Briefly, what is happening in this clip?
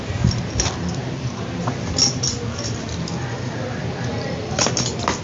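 Stationery handled on a cardboard game board: a few light knocks and clicks as a metal paint tin is set down and plastic markers are moved.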